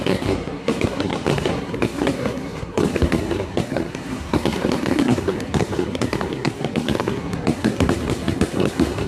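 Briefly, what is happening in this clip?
Fireworks display.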